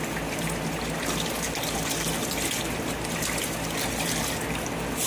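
A dog splashing and pawing at shallow water in a plastic kiddie pool, small scattered splashes that come thickest from the middle on, over a steady low hum.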